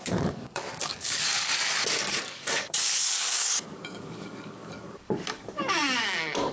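A quick run of sharp clicks and clatter, then stretches of hissing, the loudest lasting nearly a second, and a swooshing sweep near the end.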